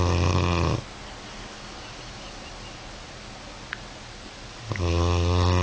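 A sleeping retriever dog snoring: two snores, each about a second long, about five seconds apart, with a faint click between them.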